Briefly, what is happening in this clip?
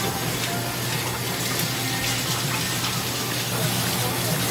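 Steady hiss of running water, as from a tap, over a low steady hum, with a few light clicks.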